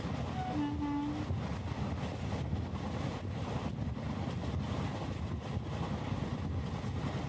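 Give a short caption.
Malwa Express passenger train running at speed, heard from an open coach door: a steady rumble of wheels on rail with rushing air.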